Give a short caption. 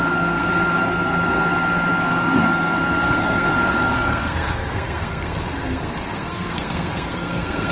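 Steady electrical hum and ventilation noise of a waiting tram.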